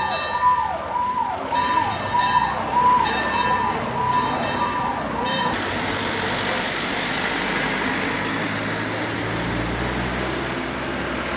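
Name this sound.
siren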